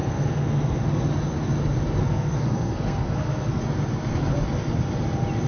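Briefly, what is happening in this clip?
Steady low mechanical hum and rumble of a giant pendulum amusement ride's machinery as the gondola sways gently near rest, unchanging throughout.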